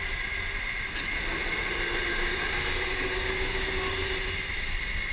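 Electric go-kart motor whining steadily as the kart laps at speed, over a low rumble from the kart running on the concrete floor.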